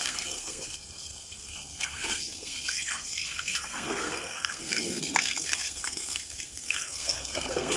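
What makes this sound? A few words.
garden hose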